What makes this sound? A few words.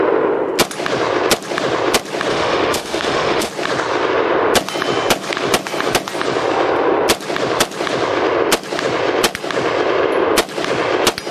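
rifle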